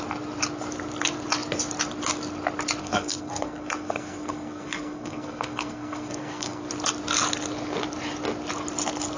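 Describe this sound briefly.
Close-miked biting and chewing of crispy deep-fried chicken neck: many small sharp crunches and crackles of the breading and bone, a few of them louder, with wet chewing in between. A steady low hum runs underneath.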